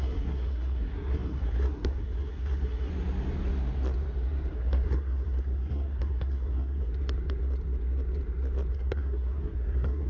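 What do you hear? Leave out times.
Steady low rumble of road and wind noise on a handlebar-mounted GoPro on a road bike climbing at about 6 mph, with cars passing and scattered sharp clicks.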